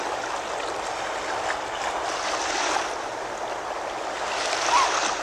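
Seawater lapping and washing steadily around shore rocks, with a short high chirp at the start and another rising-and-falling chirp about four and a half seconds in.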